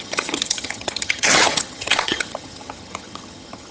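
Clear plastic zip-top sample bag crinkling in the hands as a wax melt is handled: a run of short crackles with one louder rustle about one and a half seconds in, dying away over the last second or so.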